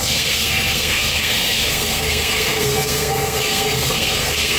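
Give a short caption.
Hands scrubbing a cat's wet, soapy fur in a foamy bath.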